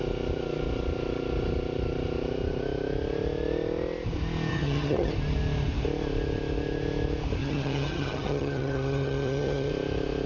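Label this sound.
motorcycle engine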